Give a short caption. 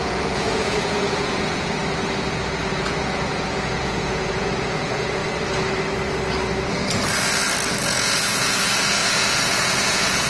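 Heavy construction machinery working in a deep excavation pit.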